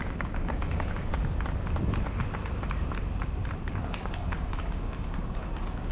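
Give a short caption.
Quick footsteps on hard ground.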